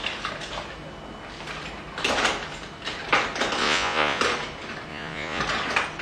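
Things being handled: irregular clatter, rustling and knocks, with the louder knocks about two and a half seconds in, then near three and a half and four and a half seconds.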